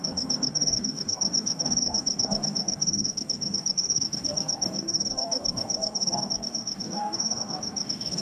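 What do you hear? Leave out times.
An insect trilling without a break, a high, fast, even pulse, with faint lower chirps in the background.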